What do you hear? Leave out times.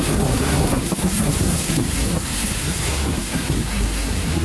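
Heavy wind buffeting the microphone of a small boat under way, over the rush and splash of water along the hull.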